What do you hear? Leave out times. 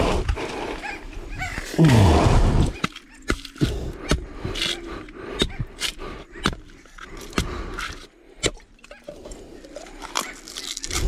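A machete hacking into the husk of a green coconut.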